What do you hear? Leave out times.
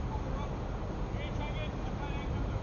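A steady low engine hum with wind on the microphone, and faint distant voices calling out a few times.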